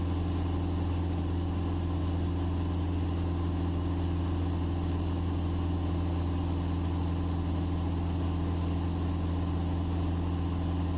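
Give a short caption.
Light aircraft's piston engine and propeller running steadily in cruise, a constant low drone heard from inside the cabin.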